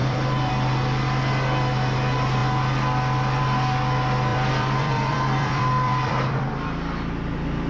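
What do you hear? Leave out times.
Engine-driven Wood-Mizer sawmill machinery running with a steady mechanical drone, as cedar boards are milled.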